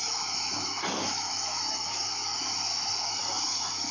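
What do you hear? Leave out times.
Hitachi hydraulic excavator's diesel engine running steadily while it digs soil, with loud knocks from the working machine.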